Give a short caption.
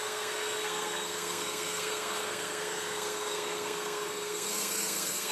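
Vacuum cleaner running steadily, its hose nozzle being drawn over a cat's fur, with a steady hum under the suction hiss.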